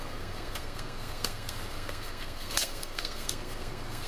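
Thin disposable gloves being pulled on and worked over the fingers: scattered small rustles and crackles with a sharper snap about three seconds in, over a steady low background hum.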